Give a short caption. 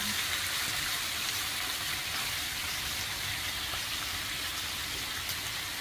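Raw chicken thighs and wings sizzling in hot oil in a nonstick wok while being stirred with a silicone spatula.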